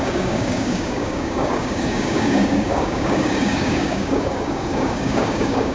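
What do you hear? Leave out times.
KTT intercity through train, double-deck coaches with a Lok 2000 electric locomotive, running through a station at speed without stopping.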